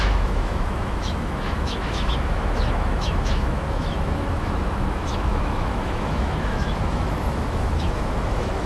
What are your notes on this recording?
koepenicker, ufer, bank, river, fluss, spree